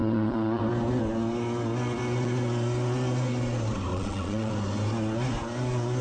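Small two-stroke moped engine running hard at high revs, heard from on board the moped. The revs hold steady, ease off about three and a half seconds in, then rise and fall near the end.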